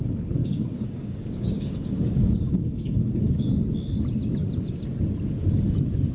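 A steady low rumble of thunder and rain, with short high chirps scattered through it, mostly in the first half.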